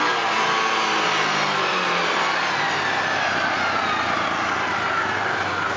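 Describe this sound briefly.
Yamaha Rhino 450's single-cylinder four-stroke engine pulling the vehicle along.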